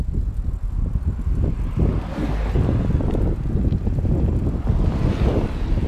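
Wind buffeting the microphone over the rumble of a recumbent trike rolling along a paved road. It is a steady, dense rumble that swells twice, about two and a half seconds in and again near the end.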